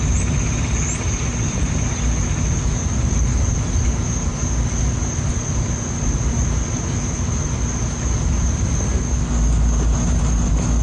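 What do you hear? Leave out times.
A chorus of insects making a continuous high-pitched, rapidly pulsing trill.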